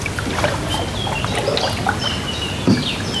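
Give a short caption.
Canoe being paddled on still water.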